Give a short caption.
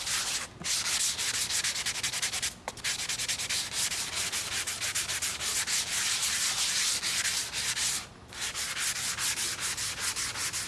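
Hand sanding of spackle on a foam wing with a flexible foam-backed sanding pad.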